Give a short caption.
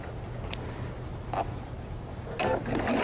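Electric sewing machine stitching a quilt seam in short runs.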